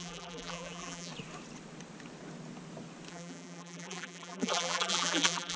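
Water splashing and lapping against a small boat, faint at first, then louder and more broken with sharp splashes from about three-quarters of the way through.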